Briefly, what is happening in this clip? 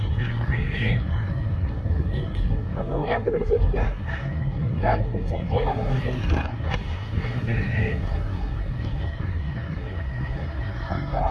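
Steady low road rumble inside a car in traffic, with short car-horn toots from the street outside and a few brief voices.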